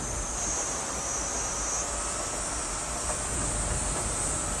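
Insects calling in a steady high-pitched drone, one strand of which drops out about two seconds in while another carries on, over a low rumble of wind on the microphone.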